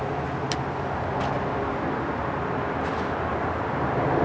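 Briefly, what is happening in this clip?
City street traffic.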